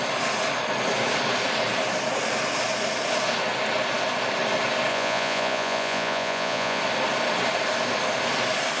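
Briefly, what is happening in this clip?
Propane torch turned up high, a steady loud rushing burn with a hum in it, heating an aluminum tee joint up to the melting point of the brazing rod.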